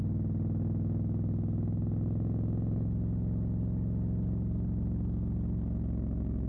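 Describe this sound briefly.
Triumph Scrambler 1200 XC's parallel-twin engine running at steady cruising revs.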